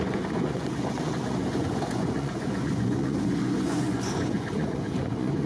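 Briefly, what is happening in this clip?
Stock UAZ-469 off-roader's engine running as it drives across lake ice, with wind buffeting the microphone.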